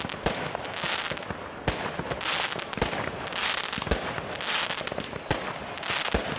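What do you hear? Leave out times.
New Year's fireworks rockets bursting: a dense run of bangs over a continuous crackle.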